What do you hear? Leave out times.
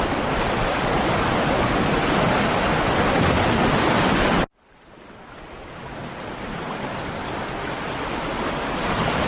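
Ocean surf breaking on a beach.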